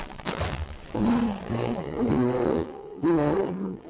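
An animal calling loudly about four times in a row, each call bending up and down in pitch, after a second of noise with a few clicks.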